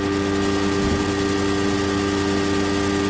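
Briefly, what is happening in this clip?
Steady electrical hum with hiss, the recording's background noise; no distinct sounds stand out.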